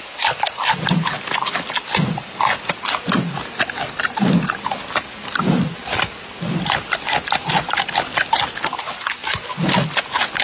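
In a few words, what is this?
panda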